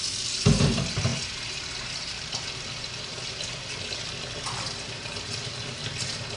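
Kitchen tap running into the sink, filling a frying pan with water to soak off stuck-on egg, with a clunk about half a second in. The water stops abruptly near the end as the tap is turned off.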